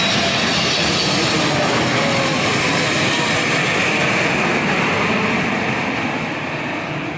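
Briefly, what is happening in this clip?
Boeing 777 freighter's two GE90 turbofans on landing approach.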